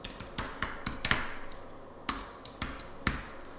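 Typing on a computer keyboard: an irregular run of key clicks and taps as a short phrase is typed.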